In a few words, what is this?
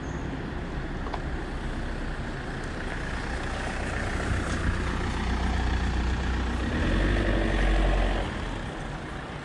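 motor vehicle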